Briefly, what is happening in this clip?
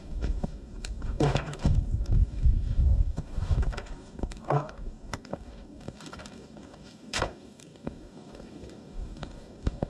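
Twigs and sticks snapping in several sharp cracks.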